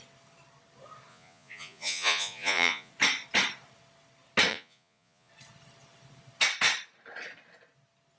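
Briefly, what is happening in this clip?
Plates clattering as a stack is taken down from a cabinet and set on a countertop.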